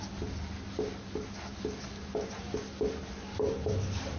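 Writing by hand with a marker on a white board: a string of short taps and scratches, two or three a second, the loudest about three and a half seconds in.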